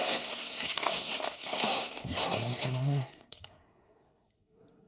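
A handful of costume jewelry being rummaged and shifted, metal pieces and beads clinking and rustling against one another, stopping about three seconds in.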